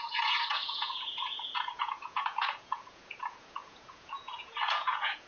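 Thin metal stakes sliding through the holes of a small folding metal camp stove, a Lixada barbecue stove: faint metal scraping and a scatter of light ticks and clicks as the rods seat to set the grate height.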